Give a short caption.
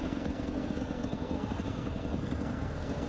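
Motorbike engine running at a steady speed while riding along a trail.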